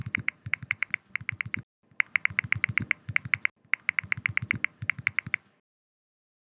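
Rapid keyboard typing clicks, about eight keystrokes a second, in three quick runs with short pauses between them. The typing stops about five and a half seconds in.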